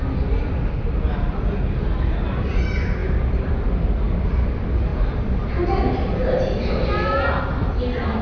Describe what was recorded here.
Walking through the lobby out of the station platform station exit, The crowd gathered at the station exit and voice chat, Binaural recording, Zoom H6+ Soundman OKM II